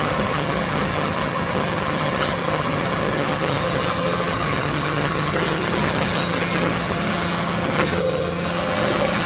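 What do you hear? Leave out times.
Komatsu PC210 crawler excavator's six-cylinder diesel engine running steadily under hydraulic load. Its note shifts as the boom and bucket work, and a whine rises and falls over it, while the excavator loads sand into a small dump truck.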